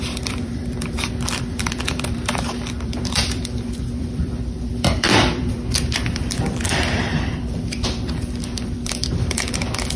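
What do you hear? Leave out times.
Foil wrapper of a Pokémon TCG booster pack crinkling and tearing as it is opened, in scattered sharp crackles.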